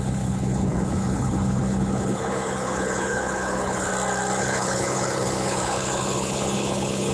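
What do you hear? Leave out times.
Mustang mini skid steer's engine running steadily under load while pushing snow with a tractor-tire pusher.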